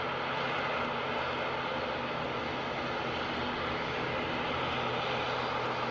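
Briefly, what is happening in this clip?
Embraer KC-390's twin IAE V2500 turbofan engines running on approach, a steady, continuous engine noise with a low hum and higher tones held through it.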